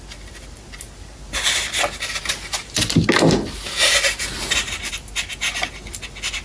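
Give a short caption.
Small glue brush spreading epoxy along the wooden edge of a hollowed decoy body half: faint scratchy strokes and light ticks.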